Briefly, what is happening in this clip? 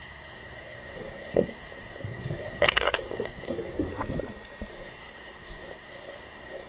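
Underwater ambience heard through a camera housing on a speargun during a breath-hold dive: a steady hiss with a thin steady high tone and scattered faint clicks.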